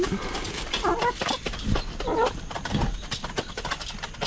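Chickens clucking, with short calls about once a second, over a patter of sharp taps from beaks pecking at food.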